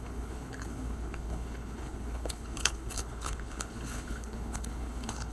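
Biting into and chewing a crispy chicken wing: scattered crunches, loudest about two and a half and three and a half seconds in, then quieter chewing.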